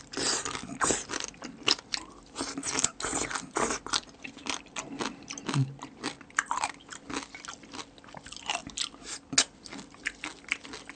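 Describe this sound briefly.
Close-miked eating of spicy marinated raw crab: wet chewing and crunching of the crab in irregular bursts of smacks and clicks, with a few longer wet bursts.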